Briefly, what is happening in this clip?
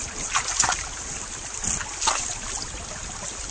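A trail camera's own microphone recording beside a shallow creek: a steady loud hiss of water and wind noise.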